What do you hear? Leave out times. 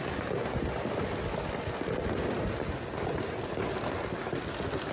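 Many fireworks going off across a city at once: a continuous barrage of bangs and crackles from aerial rockets and firecrackers, near and far.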